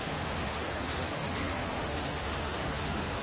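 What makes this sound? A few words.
animal call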